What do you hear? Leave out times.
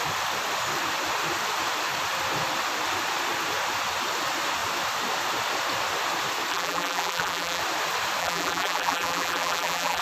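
Heavy rain falling steadily as an even hiss, with water pouring off the edge of a corrugated roof.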